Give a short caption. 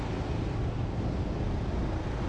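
Racing kart's engine running at speed, mixed with steady wind rush over the onboard microphone.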